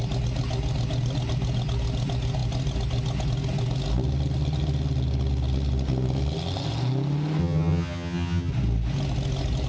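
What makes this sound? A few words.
car engine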